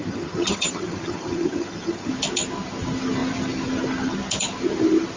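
Computer mouse double-clicking three times, each a quick pair of sharp clicks, about two seconds apart, over a faint low hum.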